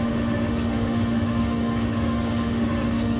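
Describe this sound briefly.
Air conditioner running with a loud, steady hum throughout. Faint scattered clicks of eating by hand and chewing sit over it.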